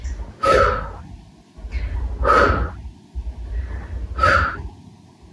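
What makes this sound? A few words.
breathing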